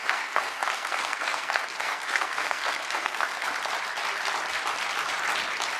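A large crowd applauding steadily, dense and sustained, greeting the announcement of the vote result.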